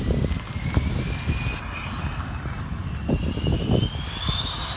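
Distant Embraer Phenom 300 business jet's twin Pratt & Whitney PW535E turbofans spooling up for takeoff: a thin whine rising steadily in pitch. Gusty wind rumbles on the microphone underneath.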